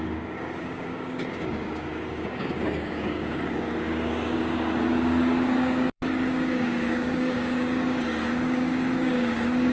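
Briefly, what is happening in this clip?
Diesel engine of a Hitachi wheeled excavator running under load as the machine drives through deep mud.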